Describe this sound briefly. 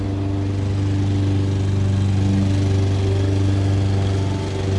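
Lawn mower engine running steadily.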